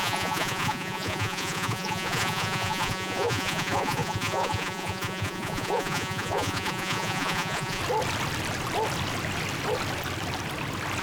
Soundscapes > Nature
waves in the bay - 12.25
Small waves lap against the shore of the Los Osos bay in the evening.
estuary, field-recording, water, waves